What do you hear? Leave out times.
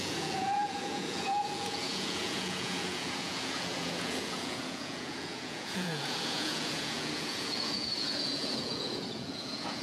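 GWR Class 802 bi-mode train running into the platform.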